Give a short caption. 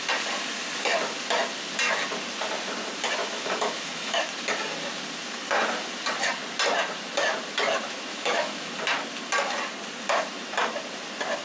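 Diced red peppers and onions sizzling in a frying pan with a steady hiss.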